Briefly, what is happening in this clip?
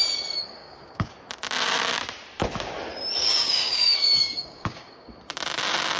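Aerial fireworks going off in a steady sequence.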